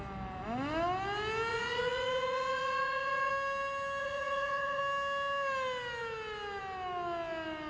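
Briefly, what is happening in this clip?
Federal Signal Model 2 single-tone chopper siren sounding its Attack signal.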